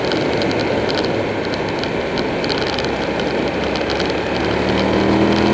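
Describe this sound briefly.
Buell 1125R's V-twin engine running at road speed under a steady rush of wind on the microphone.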